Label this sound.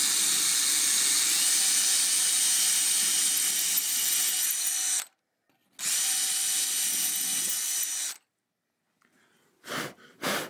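drill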